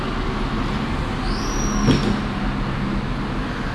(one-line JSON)
{"title": "大溪區復興路一段, Taoyuan City - Bird and Traffic sound", "date": "2017-08-09 16:41:00", "description": "Bird call, Traffic sound", "latitude": "24.84", "longitude": "121.30", "altitude": "288", "timezone": "Asia/Taipei"}